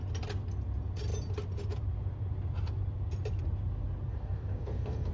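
Light metallic clinks and taps from tools and truck parts being handled, a few at a time, over a steady low rumble.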